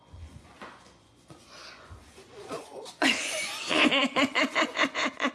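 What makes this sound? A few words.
laughter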